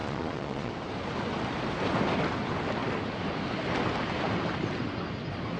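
Steady rushing outdoor wind, swelling briefly a couple of times.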